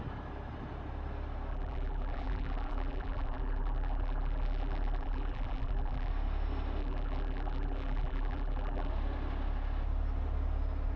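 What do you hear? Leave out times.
Heavy diesel truck engine running steadily.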